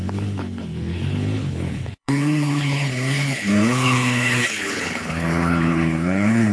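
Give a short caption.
Trail motorcycle engine revving hard and repeatedly.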